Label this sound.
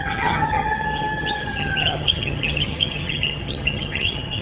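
rooster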